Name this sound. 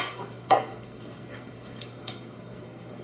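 glassware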